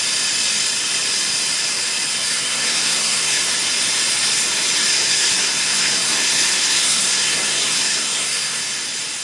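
Steam hissing out of a 5-inch gauge double Fairlie live-steam model locomotive as it stands, a steady hiss that swells slightly and then eases off in the last couple of seconds.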